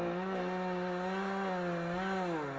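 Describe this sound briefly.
Chainsaw running on a spruce spar.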